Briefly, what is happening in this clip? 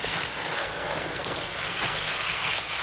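Water spraying from a hose-fed foam cannon on its water setting, rinsing a soapy dog's coat and running off into a plastic tub.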